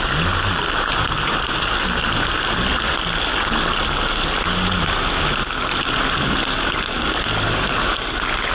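Meat and fat sizzling in a hot cooking pot: a steady crackling hiss with many scattered sharp pops.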